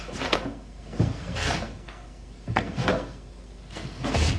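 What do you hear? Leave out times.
Karate gi cloth snapping and swishing in a quick series of strikes and blocks, with bare feet thudding on the floor a few times, over a faint steady hum.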